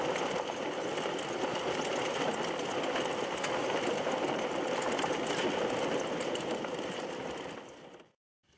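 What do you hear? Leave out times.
Electric off-road golf cart driving along a dirt trail: a steady motor and drivetrain hum with tyre noise.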